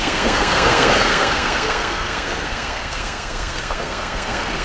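Beach ambience: wind rumbling on the microphone with the hiss of gentle surf, swelling about a second in and easing off.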